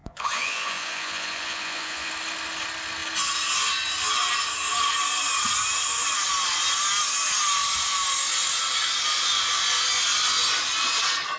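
Battery-powered saw cutting through a 2x4. It starts about half a second in, gets louder about three and a half seconds in, runs steadily, and cuts off suddenly near the end.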